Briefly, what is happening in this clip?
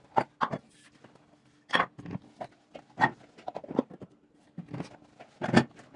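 Dishes being washed by hand: plastic cups and bowls knocking and clattering against each other and the sink, with the rub of a soapy sponge. Later on, the tap runs steadily as the dishes are rinsed.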